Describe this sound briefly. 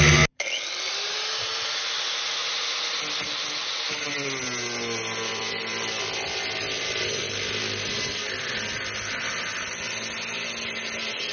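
Chicago Electric handheld electric angle grinder running with its disc against the rusty sheet metal of a truck cab corner, grinding away rust to find sound metal.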